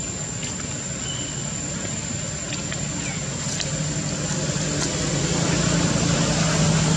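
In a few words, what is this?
vehicle engine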